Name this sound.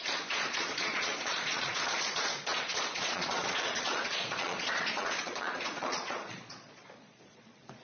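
applause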